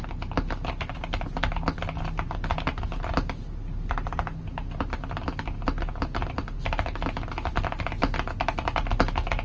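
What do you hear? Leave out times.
Steady, fast typing on an Akko MOD007 mechanical keyboard fitted with Gateron Black Crystal Silent Red switches lubed with Krytox 205g2, an FR4 plate and GMK keycaps. The silent switches give a dense run of dampened keystrokes, thinning briefly a few times.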